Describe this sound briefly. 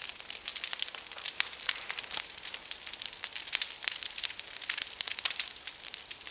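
Brush pile of branches burning in open flames, crackling with a dense, continuous run of sharp pops.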